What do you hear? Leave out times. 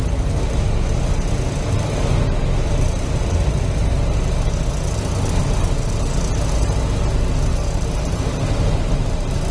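Ferry boat's engine running with a steady low rumble, heard from inside the passenger cabin.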